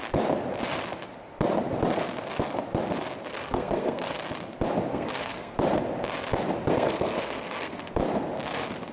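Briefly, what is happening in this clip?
Aerial fireworks display.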